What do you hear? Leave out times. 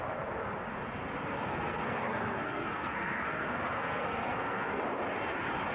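Jet noise from an F-35B Lightning II's single F135 engine.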